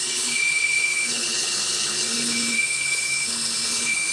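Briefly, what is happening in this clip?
Power drill running steadily, spinning a homemade rust-cleaning tool inside a rusty tube to scour the rust out of its bore.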